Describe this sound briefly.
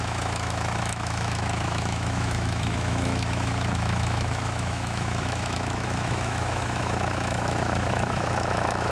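Small aerobatic biplane's piston engine running steadily at low power on the ground, propeller turning, with a deep, even hum.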